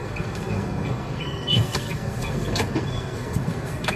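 Car cabin sound while pulling in slowly: a steady low engine and road rumble, with the turn-signal indicator ticking evenly about three times a second. A few sharp clicks and a brief higher tone a little under two seconds in.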